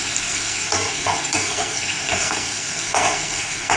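Tomato-spice masala sizzling in oil in a metal kadhai while a slotted metal spatula stirs it, with four sharp knocks and scrapes of the spatula against the pan. The masala is cooked through.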